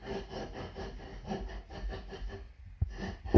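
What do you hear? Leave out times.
A metal grinding disc and its bolted clamp plate being taken apart on a wooden table after the glue under the new emery papers has set.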